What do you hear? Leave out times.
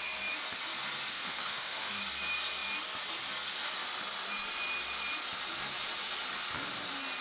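Vapour blasting cabinet running: a loud, steady hiss of compressed air and water slurry blasting inside the cabinet.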